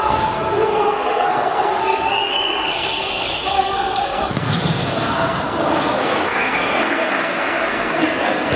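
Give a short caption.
Futsal play echoing in a large sports hall: the ball being kicked and bouncing on the wooden floor, with players calling and shouting throughout.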